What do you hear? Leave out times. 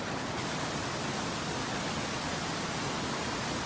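Steady rush of a small waterfall cascading over rock.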